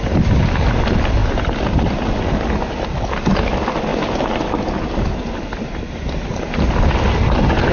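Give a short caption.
Mountain bike rolling slowly along a trail: tyre noise with rattles and knocks from the bike. Wind buffets the helmet camera's microphone.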